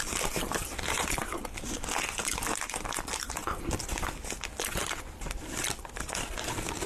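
A plastic snack packet being torn open and crinkled by hand: a dense, continuous run of crackles and rustles.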